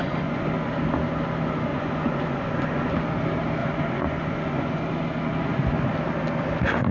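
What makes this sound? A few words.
object knock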